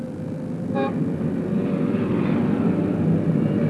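Street traffic noise, growing a little louder, with a brief car-horn toot about a second in.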